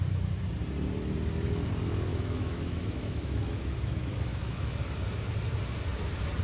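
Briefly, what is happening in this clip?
Steady low rumble of road traffic passing close by.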